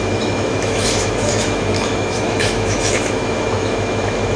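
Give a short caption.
Eating by hand: scattered soft clicks, chewing and mouth sounds, and fingers working rice on a steel plate, over a steady hum.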